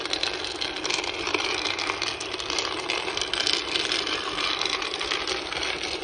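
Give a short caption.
Chulucanas white 'porcelain' cocoa beans tumbling in a cocoa-bean roaster's pan, swept round by its metal stirring paddle during a gentle 120 °C roast: a steady, dense clatter of small clicks, rolling like pebbles on a beach.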